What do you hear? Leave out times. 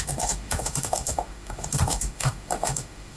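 Computer keyboard typing in irregular bursts of key clicks with short pauses.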